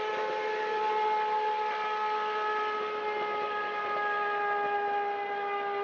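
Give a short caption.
Ferrari 640 Formula 1 car's 3.5-litre V12 running at high revs.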